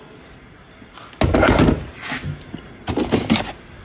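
Two short bursts of knocks and clatter, about one and a half seconds in and again around three seconds in: objects being handled and set down on a hard surface.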